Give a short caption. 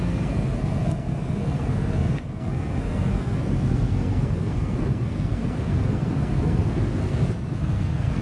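A long column of motorcycles (sport bikes, cruisers and scooters) passing at low speed, their engines running in a continuous mixed drone.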